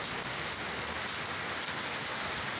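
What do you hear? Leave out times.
Heavy rain falling steadily on the street, roof and garden plants, with scattered close drip ticks.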